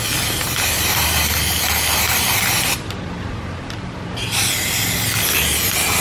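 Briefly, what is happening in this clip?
Aerosol spray can of peelable coating hissing in three long bursts.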